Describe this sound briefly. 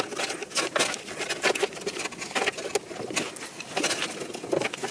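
Hands fitting a plastic air filter onto the rubber intake hose of a Mercedes W212 Airmatic air-suspension compressor: irregular clicks, taps and rubbing of plastic and rubber.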